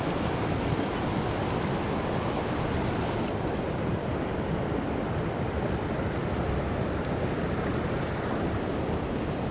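Steady rushing of a mountain stream's flowing water. About nine and a half seconds in, it abruptly turns quieter and duller.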